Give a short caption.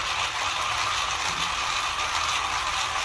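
A 3D-printed planetary-gear WDT tool is turned by hand in a portafilter, its plastic gears running steadily as the needles stir the coffee grounds.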